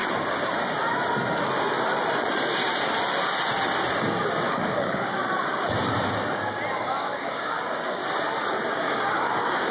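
Steady din of an indoor ice rink full of skaters: many indistinct voices mixed with the scrape of skate blades on the ice, blurred into a continuous wash of noise.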